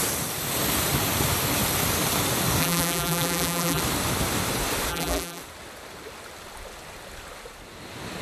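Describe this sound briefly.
Water rushing over small waterfalls and stream cascades, a steady rush that jumps in level several times.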